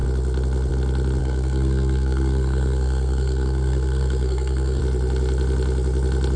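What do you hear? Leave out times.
2016 Audi S4's supercharged 3.0-litre V6 cold-starting through long-tube headers, an 034 X-pipe and the stock rear mufflers.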